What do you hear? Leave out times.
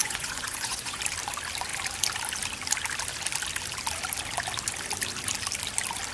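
Shallow forest creek trickling over small stones: a steady, fine splashing.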